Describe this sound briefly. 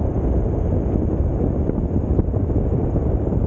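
Steady wind buffeting the microphone over the roll of an electric mountainboard's pneumatic tyres on asphalt at speed, a dense low rumble with a faint high whine above it.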